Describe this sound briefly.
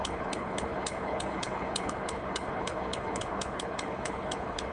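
Class 59 diesel-electric locomotive running as a light engine: its EMD two-stroke V16 engine drones steadily, with a fast, even ticking over it.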